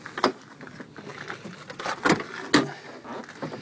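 Pickup truck's rear door being unlatched and swung open: three sharp clicks and knocks from the latch and door, the loudest near the end, with faint handling noise between them.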